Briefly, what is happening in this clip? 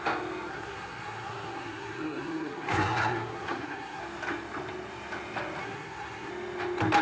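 Komatsu PC130 hydraulic excavator's diesel engine running steadily under load, with sharp knocks and clatter of rock and dirt as the steel bucket digs into stony ground.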